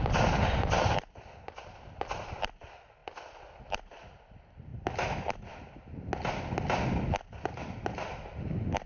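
About six sharp pistol shots, spaced one to two seconds apart, fired at paper targets during a USPSA stage, with a rushing noise on the microphone between them.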